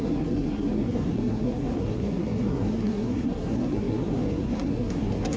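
Steady low rumble of a minibus's engine, heard from inside its cabin.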